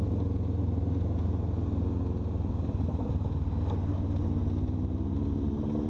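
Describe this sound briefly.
Honda CB500F's parallel-twin engine running at low road speed, with the tyres rumbling over cobblestones.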